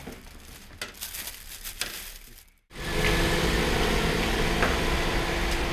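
A few knocks of plastic produce crates being handled on the bed of a kei mini truck. After a cut about two and a half seconds in, the mini truck's engine runs louder and steadily as it drives off.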